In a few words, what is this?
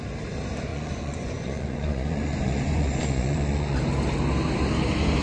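vehicle engine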